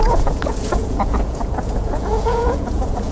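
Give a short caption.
Hens clucking close by as they peck in straw.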